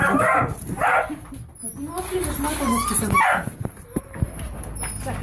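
Young puppies barking in short yaps, three of them spread across a few seconds.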